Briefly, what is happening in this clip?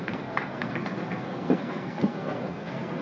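Bowling alley din: balls rumbling down the lanes and pins clattering.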